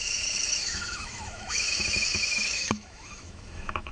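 High-pitched whine from a radio-controlled scale crawler truck's electric motor and gearbox, driving its wheels through loose dirt. The whine sags and falls in pitch as the throttle eases, comes back louder, and then cuts off suddenly with a click.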